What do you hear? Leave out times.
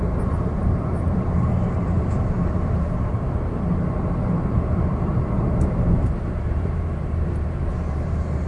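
A car driving at steady speed, heard from inside the cabin: a steady low engine hum with road and tyre noise.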